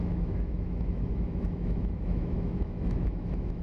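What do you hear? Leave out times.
Steady cabin noise inside an Airbus A320 on approach: the engines' even drone, with a constant low hum over rushing airflow.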